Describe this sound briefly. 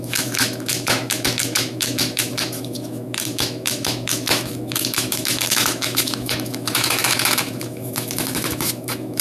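Foil wrapper of a Kinder Joy egg crinkling and tearing as it is handled and peeled off by hand, with a few sharp clicks.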